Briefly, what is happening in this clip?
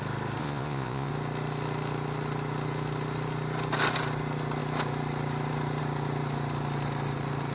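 Small motorcycle engine running steadily while riding, a continuous low hum with a few short knocks.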